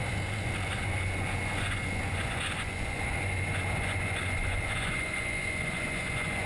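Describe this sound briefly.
Scooter engine running steadily while riding, with wind rushing over the microphone.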